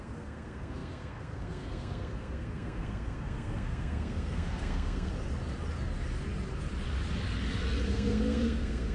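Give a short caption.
Road traffic at a busy city intersection.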